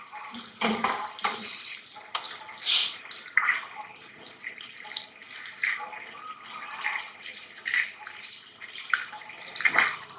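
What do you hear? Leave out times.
Water spurting from a leaking pipe fitting and spattering down onto a tiled step and puddle, a steady irregular splashing.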